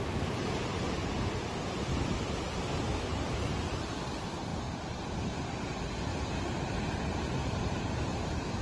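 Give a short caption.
Rough sea surf breaking and washing in foam over a rocky shore: a loud, steady rush of water noise that swells and eases slightly with the waves.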